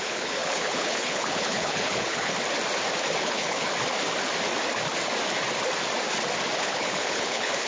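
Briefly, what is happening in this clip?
Shallow river running steadily over a rocky bed: an even rush of flowing water.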